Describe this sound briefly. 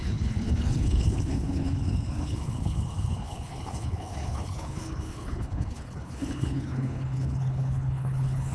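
Traxxas E-Revo 2.0 RC monster truck's brushless electric motor whining, rising and falling in pitch again and again as the truck accelerates, slides and slows on sand paddle tyres, over a loud low rushing noise.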